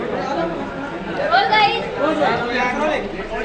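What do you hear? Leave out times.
Several people's voices talking over one another: indistinct chatter among a small crowd.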